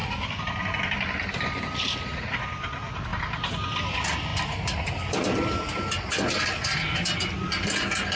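Reversing alarm of a heavy vehicle beeping about once a second over a steady low engine rumble, with a few sharp knocks, the loudest a little over halfway through.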